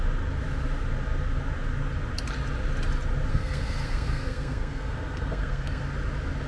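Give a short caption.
Steady low rumble, with a few faint clicks as small parts are handled on the circuit board.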